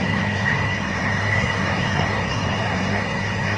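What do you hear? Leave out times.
Bare multi-cylinder diesel engine, freshly reassembled, idling steadily on a stand.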